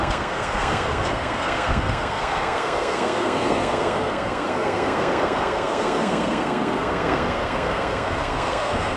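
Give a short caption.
Whitewater rapids rushing and splashing around a kayak, with wind buffeting the action camera's microphone.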